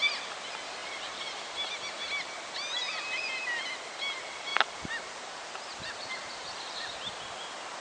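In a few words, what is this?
birds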